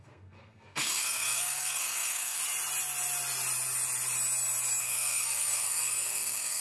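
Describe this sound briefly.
DERA handheld circular saw crosscutting a plywood panel along a homemade crosscut jig.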